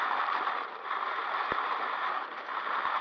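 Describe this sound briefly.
Onboard sound of an HPI WR8 Flux brushless electric RC rally car driving fast over gravel.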